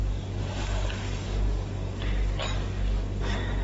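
Plastic snap clips of a Samsung Galaxy Tab 3 tablet's cover giving a few sharp clicks and scrapes as a thin opening tool pries around the edge, over a steady low hum.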